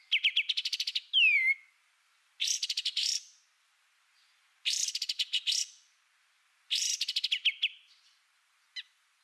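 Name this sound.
songbird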